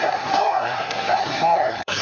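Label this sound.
basketball game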